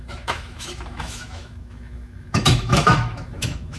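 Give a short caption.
A metal screen-printing frame being handled and set into the clamp of a screen-printing press.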